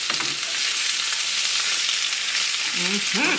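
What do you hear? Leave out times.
Cubed chicken breast sizzling steadily in oil in a nonstick frying pan.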